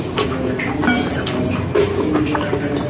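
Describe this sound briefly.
Metal fork clinking and scraping against a ceramic bowl while eating instant noodles.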